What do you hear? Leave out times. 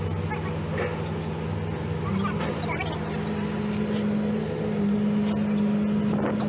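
Outdoor construction-site ambience: an engine running steadily with voices in the background.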